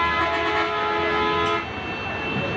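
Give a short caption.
Vehicle horns honking in road traffic.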